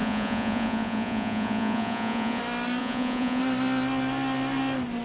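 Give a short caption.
Rallycross car's engine heard from inside the cabin, running hard at high revs.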